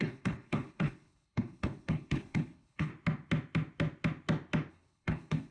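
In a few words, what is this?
mallet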